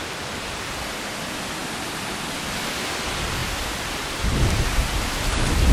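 Wind buffeting the microphone: a steady rushing hiss that slowly builds, then from about four seconds in, irregular gusts of low rumbling.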